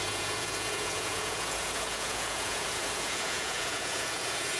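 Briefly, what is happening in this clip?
Heavy rain falling.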